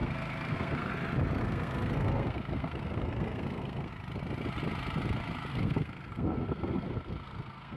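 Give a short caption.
Small engine of a walk-behind rotary tiller running steadily as its tines churn through weedy soil.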